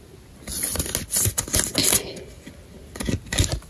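A trading card being slid into a rigid clear plastic toploader: faint scraping and rustling of card and plastic rubbing together, then a couple of light clicks near the end.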